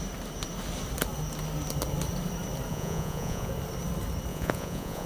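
Honeybees from a freshly disturbed wild colony buzzing in a low steady hum, over thin steady high insect tones, with a few small sharp clicks, the loudest two near the end.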